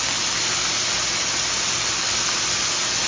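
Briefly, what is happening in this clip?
Pan of chicken feet and seasonings sizzling softly on the stove: a steady, even hiss with a faint low hum underneath.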